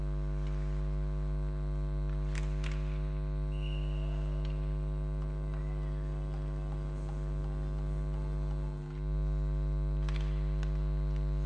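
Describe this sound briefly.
Steady electrical hum with many evenly spaced overtones, the loudest sound throughout. A few faint sharp knocks come through now and then.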